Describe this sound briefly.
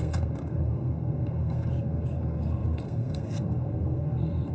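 Album packaging and paper pages handled by hand: short, scattered bouts of rustling and scraping.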